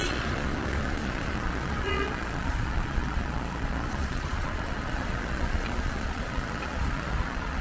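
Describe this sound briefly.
Steady city street traffic heard from a moving bicycle, with a low rumble throughout.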